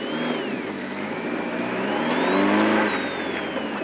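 Nissan 240SX rally car's engine heard from inside the cabin, running at low load as the car moves off. Its pitch dips, rises gradually to a peak about three seconds in, then eases off.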